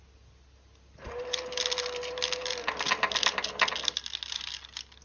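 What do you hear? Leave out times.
Battery-powered LUSMO automatic pet feeder dispensing.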